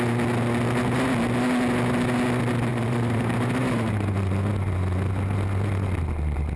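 Mini ATV engine running hard at steady revs, then slowing, its pitch falling from about three and a half seconds in.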